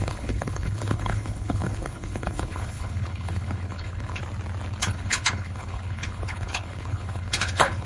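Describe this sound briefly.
Metal clanks of a trailer coupler, hitch and chains being worked onto an SUV's receiver hitch.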